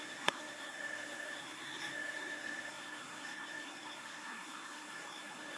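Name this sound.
motor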